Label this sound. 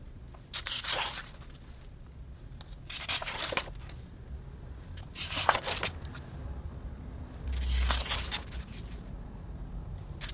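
book pages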